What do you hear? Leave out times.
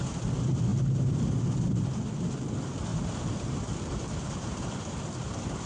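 Steady rain hissing throughout.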